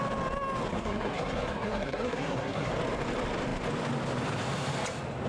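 Riding the Jaguar! roller coaster: a loud, steady rush of wind and train noise on the track. A held tone fades out about half a second in.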